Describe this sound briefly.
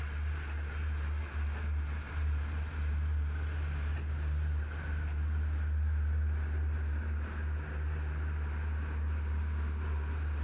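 State Railway of Thailand passenger coaches rolling past at close range: a steady, heavy rumble of train and wheel noise.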